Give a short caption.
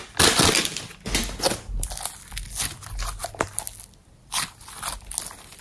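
Clear plastic bag crinkling and tearing as it is handled and opened, a dense run of irregular crackles.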